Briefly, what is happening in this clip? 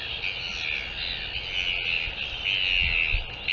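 Outdoor chorus of small birds.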